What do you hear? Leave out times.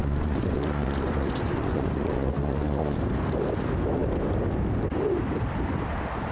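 Wind buffeting the microphone, a loud steady low rumble.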